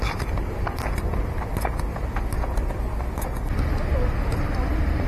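Football knocked from foot to foot on a dirt surface during a close-control dribbling drill: sharp short touches about every three-quarters of a second, over a steady low rumble of outdoor background noise.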